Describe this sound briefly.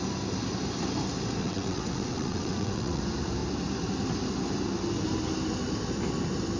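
Tata Hitachi EX210LC excavator's diesel engine running steadily while the machine works its boom, arm and bucket, with a faint whine that rises and falls.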